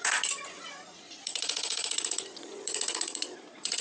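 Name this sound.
carving chisel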